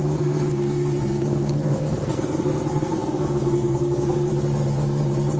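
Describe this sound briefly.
An engine running steadily.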